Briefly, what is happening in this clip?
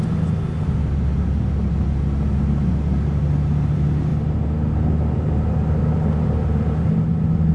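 Lake Renegade amphibian's pylon-mounted piston engine and pusher propeller droning, with wind noise.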